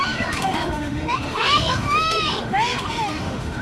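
Young girls' high voices shouting and calling out, several at once, from a passing parade float.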